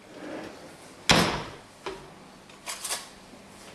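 A spatula knocking and scraping against a nonstick wok while stirring fish in sauce: one sharp knock about a second in, the loudest, then a few lighter knocks.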